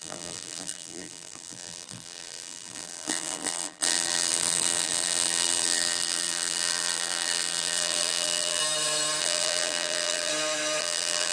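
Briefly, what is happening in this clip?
Small handheld power tool running steadily with a high whine as it works on a steel megaphone exhaust tip.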